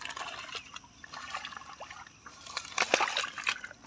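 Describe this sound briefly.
Bare hands sloshing and squelching through wet mud and shallow water, with irregular small splashes and gurgles.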